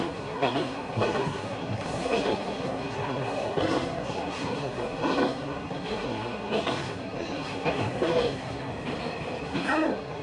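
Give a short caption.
Diesel railcar running along the Aizu Railway line, its wheels clacking over rail joints again and again at uneven intervals, over a steady running hum.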